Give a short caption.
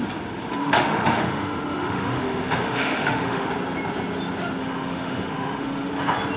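Hydraulic excavator with a demolition grapple working a demolished building's rubble: its diesel engine runs steadily under repeated crashes of falling debris and high squeals of metal being dragged and torn.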